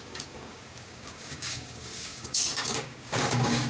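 Clunks and scrapes of a petrol generator's sheet-metal fuel tank and frame being handled as the tank is worked loose. The loudest is a sharp scrape about two and a half seconds in, with more knocking just after.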